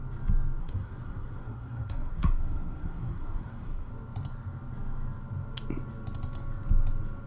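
Computer mouse and keyboard clicks: scattered single clicks and short quick runs of two or three, over a faint steady background hum.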